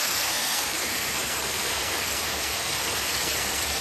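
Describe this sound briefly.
Steady rushing of a small waterfall splashing onto rocks and a shallow stream running over pebbles.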